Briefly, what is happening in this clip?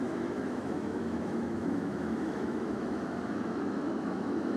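A pack of BriSCA F1 stock cars' V8 engines running together as they lap the oval: a loud, continuous engine noise whose revs keep rising and falling.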